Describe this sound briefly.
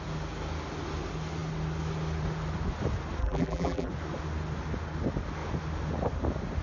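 Catamaran under way: a steady engine hum with wind buffeting the microphone and water rushing past the hulls.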